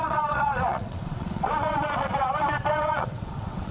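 High-pitched, drawn-out shouted calls from a man's voice, in two long stretches, over a steady low engine and road rumble.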